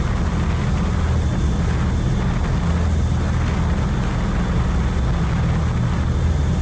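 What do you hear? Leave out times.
Twin-turboprop aircraft engines and propellers running with a steady low drone and a thin high whine.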